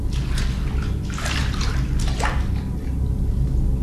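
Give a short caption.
Bathwater sloshing and splashing in a clawfoot bathtub as a person moves in it: a series of irregular splashes over a low steady hum.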